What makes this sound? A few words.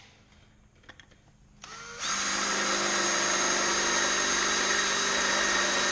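drill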